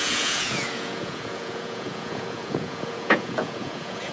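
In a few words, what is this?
belt sander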